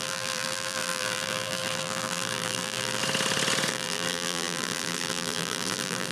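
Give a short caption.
Paramotor engine and propeller running steadily.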